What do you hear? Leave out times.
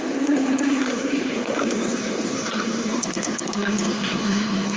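Small clicks and rattles from handling a plastic modular switch board and its wiring.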